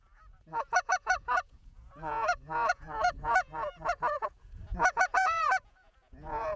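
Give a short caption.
Goose honking and clucking, loud and close, in quick runs of several honks at a time with short pauses between.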